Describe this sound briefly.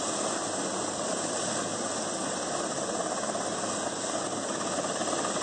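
Steady mechanical engine noise with a low rumble, running evenly without a break.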